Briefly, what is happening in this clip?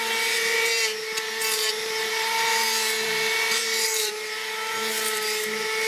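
Electric hand planer running as it shaves a piece of cedar into shavings.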